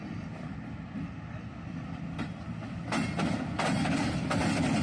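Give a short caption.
Twin RGE-24 diesel-electric locomotives running light, their engines droning low as they approach.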